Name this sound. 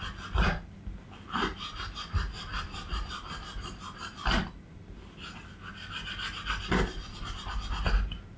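knife scraping leather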